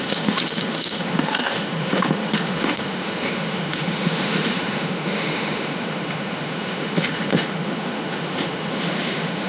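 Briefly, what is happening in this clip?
Handling noise as a small bass is unhooked with pliers and laid on a measuring mat beside a plastic bag.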